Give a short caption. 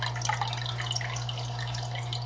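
Green algae water trickling slowly into a cup from a culture tank, a fast irregular patter of small drips. A steady low hum runs underneath.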